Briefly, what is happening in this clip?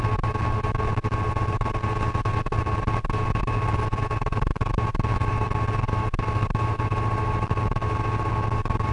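Diesel freight locomotive heard from inside its cab while running along straight track at speed: a steady engine hum with steady high whining tones over rumbling wheel and rail noise.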